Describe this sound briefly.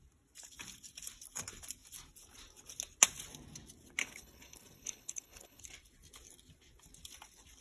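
Congo African grey parrot tearing and crunching the layered cardboard pieces of a hanging chew toy with its beak: irregular crackling tears and sharp snaps, with a couple of brief pauses.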